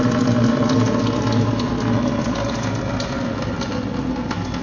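Condensate water draining out of a ceiling cassette air conditioner's drain pan through its opened drain plug, a steady rushing flow that starts at once and slowly grows quieter.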